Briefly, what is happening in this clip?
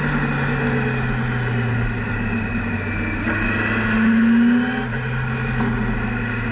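Motorcycle engine heard from on board, its note rising and falling slowly through a series of bends.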